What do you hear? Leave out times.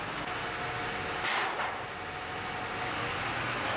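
Fire engines running steadily under a constant hiss.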